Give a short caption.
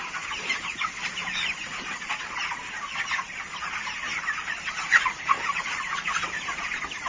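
A large flock of 29-day-old broiler chickens calling continuously, a dense overlapping chatter of clucks and peeps.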